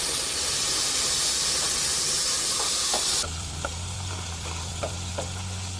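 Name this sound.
frying food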